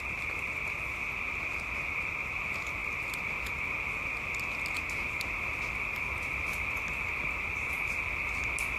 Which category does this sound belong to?
Soundscapes > Nature